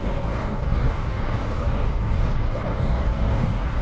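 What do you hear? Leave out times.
1965 Chevrolet Corvair's rear-mounted, air-cooled flat-six engine running on the move, heard from a microphone at the back of the car, with tyre and road noise.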